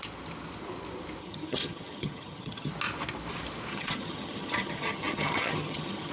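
Plastic Lego pieces clicking and rattling as they are handled and fitted onto a small Lego car: irregular sharp clicks, with a brief scrape a little after five seconds.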